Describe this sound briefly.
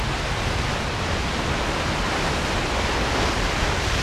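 Ocean surf breaking and washing over rocks at the foot of a sea cliff, a steady wash of noise without let-up, over a low rumble of wind on the microphone.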